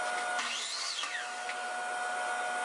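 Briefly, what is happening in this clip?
Sliding compound miter saw running loud with a steady whine and a dust extractor, with three brief changes in its sound as it cuts a thin wooden panel.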